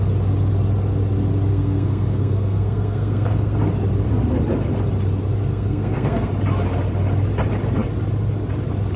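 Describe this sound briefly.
Liebherr 944 demolition excavator's diesel engine running steadily under load, with crunching and clatter of concrete being broken off by its jaws and falling at several moments.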